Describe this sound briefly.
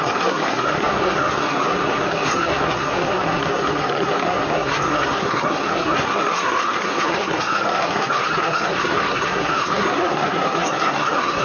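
1955 International TD6 crawler's four-cylinder diesel engine running steadily as the crawler drives along, with no break in the sound.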